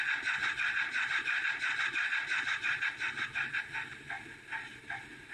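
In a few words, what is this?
model train sound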